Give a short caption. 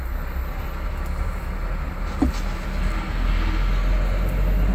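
A low rumble that slowly grows louder.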